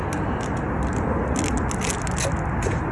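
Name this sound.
background noise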